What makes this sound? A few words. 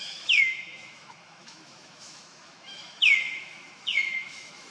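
animal call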